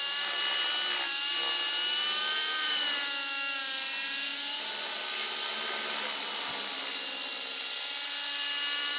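Align T-Rex 600 Nitro RC helicopter in flight, its two-stroke glow engine and rotor running steadily, the pitch sliding up and down as it manoeuvres.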